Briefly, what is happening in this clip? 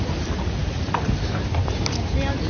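Busy pedestrian street: voices of passers-by mixed with irregular clicking footsteps on the pavement over a steady low hum of traffic and crowd.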